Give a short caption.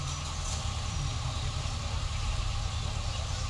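Heavy machine's diesel engine running at a low rumble.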